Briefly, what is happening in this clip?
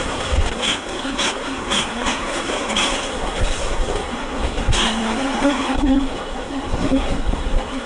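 Honey bees buzzing around an opened log hive during the honey harvest, with louder passes as single bees fly close. Scattered clicks and knocks come from handling the comb.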